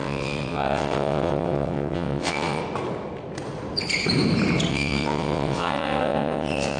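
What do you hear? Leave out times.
Badminton rally: sharp racket strikes on a shuttlecock, several of them, with short shoe squeaks on the wooden sports-hall floor, echoing in the large hall over a murmur of voices.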